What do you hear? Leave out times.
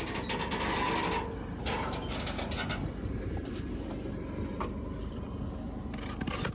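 A Chevy Colorado's 2.8-litre Duramax diesel running under load while it tows a loaded car trailer up rock ledges, with rock scraping and knocking against rock.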